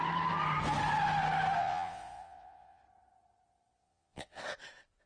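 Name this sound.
car tyres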